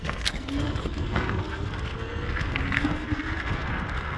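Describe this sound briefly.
Wind rumbling on the microphone, with scattered clicks and knocks through it.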